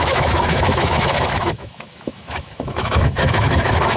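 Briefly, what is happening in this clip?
Hand saw cutting through the bottom of a rotten pine door-frame jamb, in long runs of rapid back-and-forth strokes broken by short pauses.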